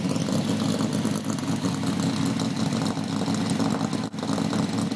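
Holden VL Commodore SS V8 idling steadily through a loud customised exhaust, in an underground car park.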